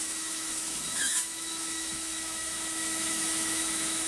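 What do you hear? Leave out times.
Electric blower motors of water-damage drying and extraction equipment running steadily: a loud rushing drone with a constant mid-pitched whine.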